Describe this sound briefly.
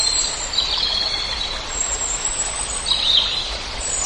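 Small cage birds, canaries and Lady Gouldian finches, chirping in short, high, scattered calls over a steady background hiss.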